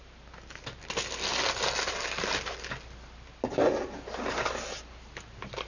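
Plastic zip-top bag crinkling and rustling as the loose crankbaits and spinnerbaits inside clink together, with a sharp clack about three seconds in, then a few faint clicks.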